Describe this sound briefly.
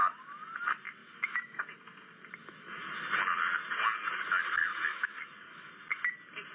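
Police dispatch radio traffic: unintelligible voices through a thin, narrow-band radio channel.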